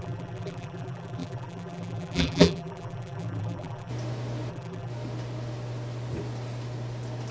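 A metal desk-lamp arm knocking as its post is set into the table clamp: a short double knock about two seconds in and a faint tap near the end. A steady low hum runs underneath.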